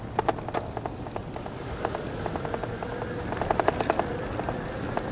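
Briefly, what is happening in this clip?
Outdoor background rumble with scattered clusters of light, quick clicks and rattles.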